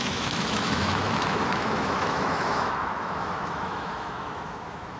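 Tesla Model 3 rear-motor electric car driving fast, a steady rush of tyre and wind noise. It swells over the first second, then slowly fades.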